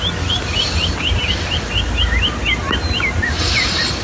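A bird calling a rapid, even series of short slurred chirps, about four a second, faint against quiet open-air background; a single faint click about three seconds in.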